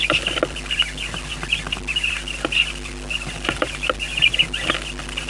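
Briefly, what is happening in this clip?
Budgie chicks cheeping steadily in a nest box, mixed with sharp taps and scratches of the birds moving.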